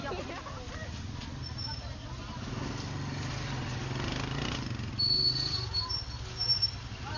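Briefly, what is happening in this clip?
Street traffic: motorcycle and motorized tricycle engines running close by in a steady low rumble.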